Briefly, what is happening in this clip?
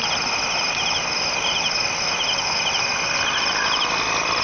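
Night insect chorus: crickets chirping in a regular repeating rhythm over a continuous high trill.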